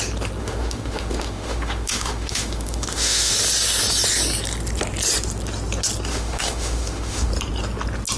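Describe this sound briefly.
Close-miked biting and chewing of a fish-sauce-glazed fried chicken drumstick.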